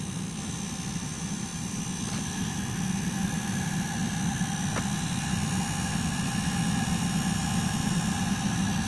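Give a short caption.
Southwind Stewart-Warner 12-volt gasoline heater running.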